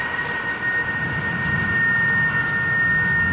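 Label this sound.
bowed fence wire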